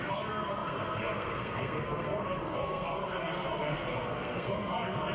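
Large stadium crowd chattering, a steady echoing din of many voices under a roof.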